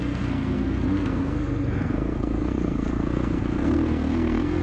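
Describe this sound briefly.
Motocross dirt bike engine running hard, its revs rising and falling continuously as the bike is ridden.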